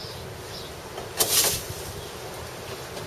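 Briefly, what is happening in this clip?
Steady insect buzzing.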